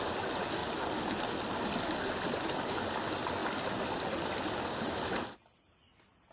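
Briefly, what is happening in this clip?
A steady high droning hum held on several pitches.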